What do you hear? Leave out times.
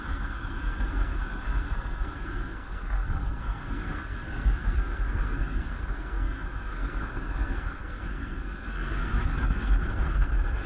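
Rushing air from paraglider flight buffeting the camera microphone: a heavy, gusty low rumble with a hiss above it, rising and falling unevenly.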